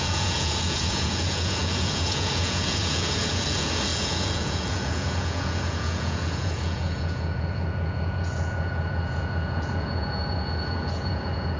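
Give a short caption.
NYSW Susquehanna diesel locomotives moving slowly through a yard, engines running with a steady low drone.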